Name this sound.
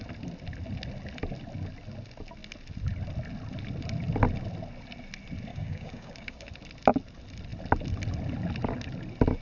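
scuba bubbles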